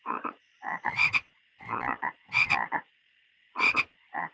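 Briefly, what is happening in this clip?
Frogs croaking in a pond.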